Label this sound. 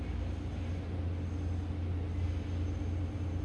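engine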